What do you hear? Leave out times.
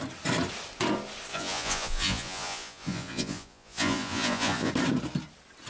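Split firewood knocking and clattering against other pieces and against the steel firebox of a small wood stove as it is stacked inside, in irregular bursts of knocks.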